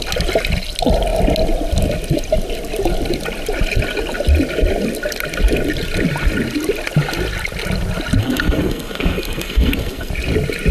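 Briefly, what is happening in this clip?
Muffled water sloshing and gurgling around a camera held underwater, with many short knocks and bumps scattered through.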